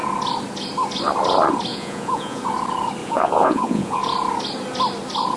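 Bush ambience: a bird repeating a held whistled note followed by a short hooked one, with runs of quick high chirps from insects or birds above it. Two louder sliding calls come about a second in and again about three and a half seconds in.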